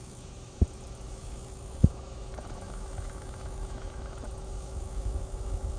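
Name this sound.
insects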